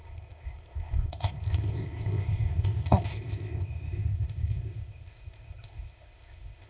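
Hands squeezing and pressing soft, sticky flour dough in a stainless steel bowl: dull low thuds with faint wet clicks, loudest through the middle, and a brief rising squeak a little past halfway.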